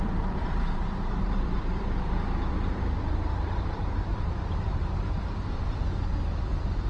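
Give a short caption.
City street traffic: a steady low rumble of passing vehicles.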